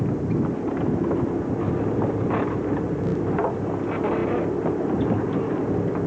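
Boat engines running steadily, a constant low hum, with wind on the microphone.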